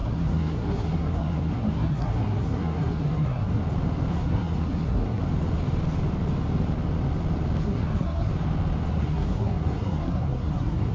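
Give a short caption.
Harley-Davidson Sport Glide's V-twin engine running steadily at cruising speed, heard from on the moving bike.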